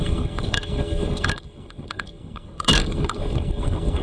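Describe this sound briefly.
Outboard motor of an aluminium river skiff running steadily at speed, with wind buffeting the microphone.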